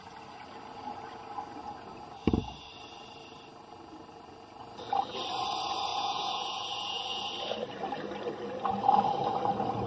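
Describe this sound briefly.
Scuba diver breathing through a regulator underwater.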